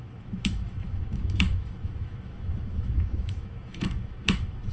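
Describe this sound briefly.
Small screwdriver clicking and scraping in metal screw heads as the screws of a Shimano TLD 25 reel's quadrant plate are backed out, in scattered sharp ticks over a low rumble of the reel being handled.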